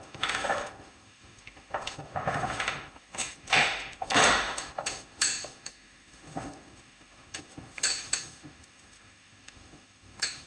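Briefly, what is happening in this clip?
Steel gears and shafts of an opened Mercedes G W463 transfer case clinking and clunking as they are handled, seated and turned by hand.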